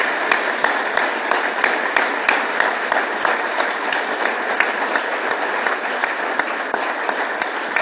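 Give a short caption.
Audience applauding.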